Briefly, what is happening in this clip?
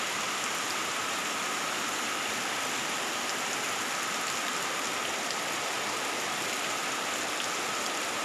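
Heavy tropical downpour falling steadily, with runoff pouring off a roof edge onto a flooded pavement.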